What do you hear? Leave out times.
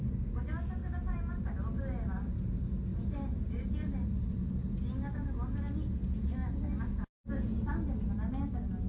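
A steady low rumble inside a moving ropeway gondola cabin, with people's voices talking over it throughout.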